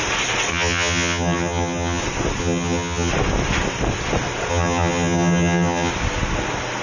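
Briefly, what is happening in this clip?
Pet grooming blower running steadily, its air stream blowing through a long-haired cat's coat, with irregular low buffeting of air on the microphone.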